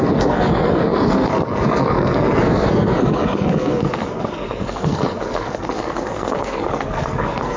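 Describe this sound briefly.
Wind buffeting the action camera's microphone over the rumble of a Onewheel GT's tyre rolling fast along a fire road, with scattered knocks from bumps.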